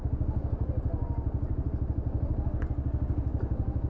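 Italika RC200's 200cc single-cylinder four-stroke engine idling at a standstill, a steady fast putter of exhaust pulses. A single light click sounds about three quarters of the way through.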